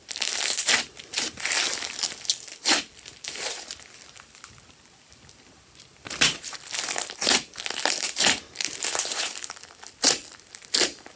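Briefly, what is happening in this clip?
Hands squishing, stretching and pressing a large glossy slime mixed with foam beads. The slime gives runs of sharp crackles, pops and clicks in bursts, with two short lulls.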